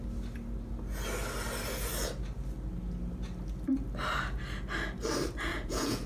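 A person breathing hard against the burn of very spicy noodles: one long hissing breath through the mouth about a second in, then a quick string of short sniffs and huffs.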